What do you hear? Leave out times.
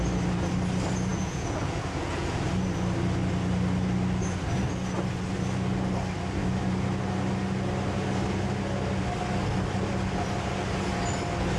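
Dennis Dragon double-decker bus's diesel engine running while the bus is under way, a steady low drone heard from inside the lower deck, its note dipping briefly several times.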